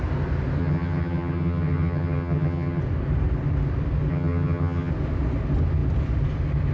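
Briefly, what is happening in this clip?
Car driving along a city street: a steady low road and engine rumble, with swells of noise from traffic passing several times.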